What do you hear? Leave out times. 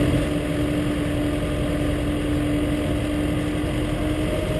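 Case tractor's diesel engine running steadily as it drives along pushing a front snow plough blade, heard from inside the cab.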